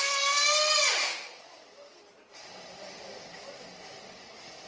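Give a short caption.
Tiny 1.5 cc two-stroke model engine of a Class 1 tethered racing car, running at a high-pitched scream.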